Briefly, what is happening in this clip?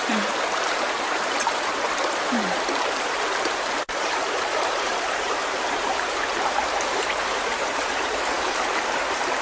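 Shallow river running over rocks: a steady, even rush of water.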